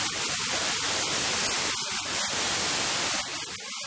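Steady hiss of static, like white noise, filling the sound track.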